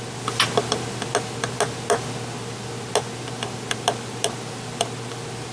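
About a dozen sharp clicks at an irregular pace, typical of computer keys or mouse buttons, the loudest about one and a half seconds in, over a faint steady hum.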